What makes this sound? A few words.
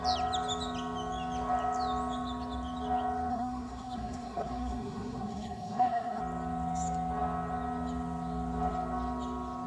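church bell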